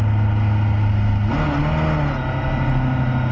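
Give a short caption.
Motorcycle engine running on the road, its pitch rising and falling gently with the throttle, under steady wind and road noise.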